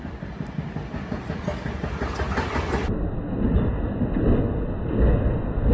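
New York City subway Q train pulling into the station, its wheels rumbling on the rails and growing steadily louder as it nears. A rhythmic clacking of wheels over rail joints comes through in the second half.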